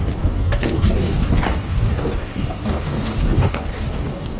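Strong wind buffeting the microphone on a small boat, a dense low rumble with scattered sharp knocks.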